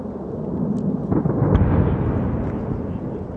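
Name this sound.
rumble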